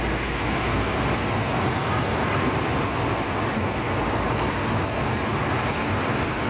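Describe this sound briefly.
Steady road and traffic noise of a car being driven through city traffic.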